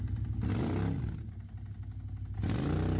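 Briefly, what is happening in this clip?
Aprilia SRV850 maxi-scooter's 839 cc V-twin, fitted with an aftermarket Arrow exhaust, idling and revved over and over, each blip rising and falling in pitch.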